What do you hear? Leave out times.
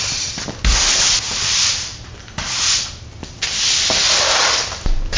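A broom sweeping leaves and grit across a bare concrete floor: about a dozen brushy swishes, one after another, with a few dull knocks.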